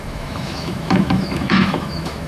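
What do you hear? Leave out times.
A wooden strip handled on a plywood jig and fixed with a one-handed bar clamp: a few sharp clicks and light wooden knocks.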